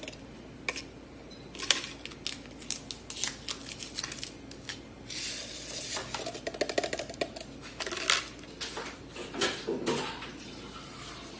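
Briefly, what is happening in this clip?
Plastic stick packets of Maxim instant coffee mix crinkling and tearing open, with many sharp crackles and scattered clicks against a glass tumbler.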